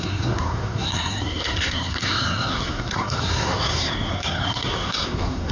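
Chewing with sharp clicks from eating crab papaya salad, under many short, high-pitched animal calls scattered throughout.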